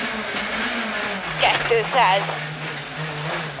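Honda Civic Type-R R3 rally car's four-cylinder engine, heard from inside the cabin. It runs at steady revs, then its note steps down about a third of the way in and holds lower.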